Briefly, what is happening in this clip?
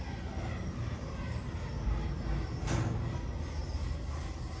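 OTIS GeN2 gearless traction lift travelling upward: a steady low rumble of the car in motion.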